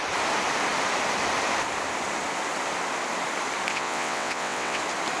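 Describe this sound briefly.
Steady rush of flowing river water.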